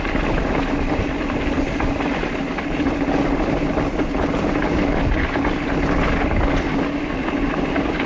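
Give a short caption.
Mountain bike rolling along a dirt trail: steady tyre noise on loose dirt and gravel, with constant clicking and rattling from the bike over the bumps.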